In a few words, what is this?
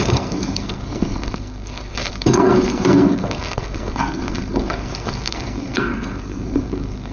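handling noise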